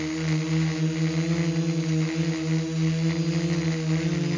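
DJI F450 quadcopter's four brushless motors and propellers running in flight, heard from the camera mounted on the frame: a steady buzzing hum whose pitch wavers slightly as the flight controller speeds the motors up and down.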